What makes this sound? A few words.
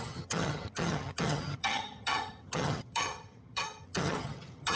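hammer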